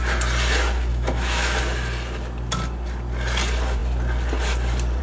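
Spoon stirring Rice Krispies cereal into sticky melted marshmallow in a nonstick pot, a soft scraping, squishing rub with a few light clicks against the pot. A steady low hum runs underneath.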